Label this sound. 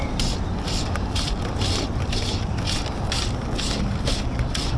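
fly line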